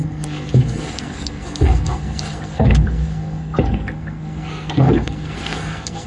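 Small boat's engine running with a steady low hum, with half a dozen irregular knocks and thumps against the boat, the loudest about two and a half seconds in.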